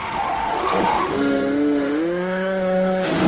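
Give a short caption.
Austin Rover Montego 1.6 saloons driven hard: engines running steadily at high revs.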